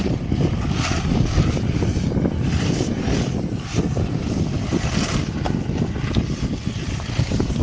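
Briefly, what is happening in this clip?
Yamaha WR426F dirt bike's single-cylinder four-stroke engine running under throttle as it is ridden around a dirt track, the engine note rising and falling as the rider opens and closes the throttle.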